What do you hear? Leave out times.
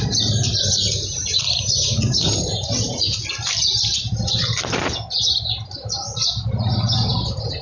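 Small birds chirping rapidly and continuously.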